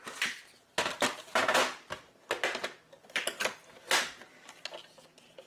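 A plastic scoring board being brought out and set down on a countertop, with a string of knocks and clatters over the first four seconds or so as it is handled into place.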